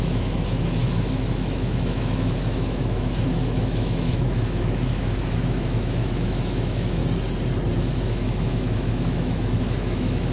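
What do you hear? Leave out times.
Double-head laser cutting machine running as it cuts PVC tarpaulin.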